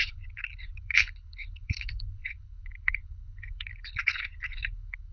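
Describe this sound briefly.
Pressed eyeshadow scraped out of a plastic palette pan with a small tool: a run of short, dry scratches with a few sharp clicks as the tool knocks the palette and crumbs fall.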